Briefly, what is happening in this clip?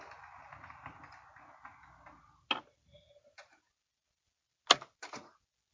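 HO scale model diesel locomotive running along the track with a boxcar.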